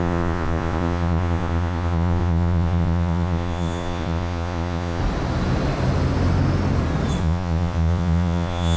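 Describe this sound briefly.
Road traffic rumbling on the road below.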